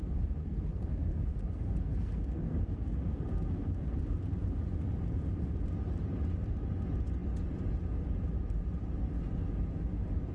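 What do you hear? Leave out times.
Cabin noise inside an Airbus A320 over the wing during the landing rollout: a loud, steady low rumble from the wheels and engines, with a faint engine whine on a few steady pitches.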